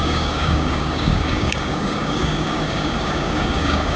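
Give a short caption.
Diesel locomotive engine running with a steady low drone as it hauls a passenger train slowly toward the listener, getting slightly louder. A few light clicks and knocks can be heard.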